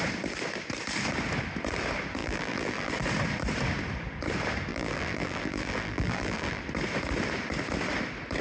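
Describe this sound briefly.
Aerial fireworks display.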